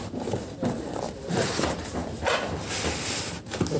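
Cardboard shipping box being handled and opened: rubbing and scraping of cardboard with light knocks, and one sharp, loud knock about two and a half seconds in.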